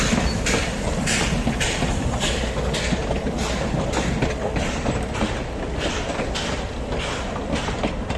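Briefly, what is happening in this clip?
Narrow-gauge steam locomotive hauling a train past.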